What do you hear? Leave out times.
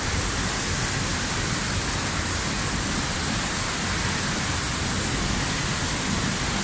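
Close-up waterfall: a steady, unbroken rush and hiss of water falling onto rock, with spray.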